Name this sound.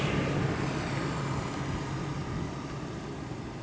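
engine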